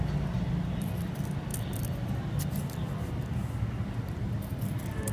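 Steel scissors snipping into a small strip of shiny candy-wrapper foil, a scatter of short crisp snips and crinkles, over a steady low hum.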